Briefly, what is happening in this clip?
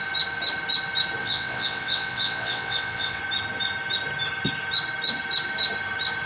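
Palm squirrel calling non-stop.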